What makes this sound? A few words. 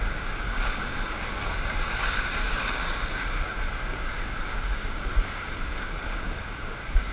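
river rapids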